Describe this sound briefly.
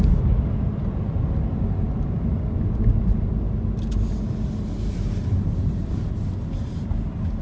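A car driving on city streets, heard from inside the cabin: a steady low rumble of engine and road noise.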